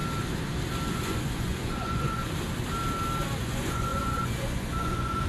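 Back-up alarm on construction machinery beeping steadily, about one beep a second, over a steady low rumble.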